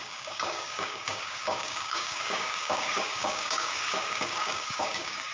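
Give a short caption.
Chopped onions and bay leaves sizzling in hot oil in an iron kadhai, with a steel ladle stirring and clinking against the pan.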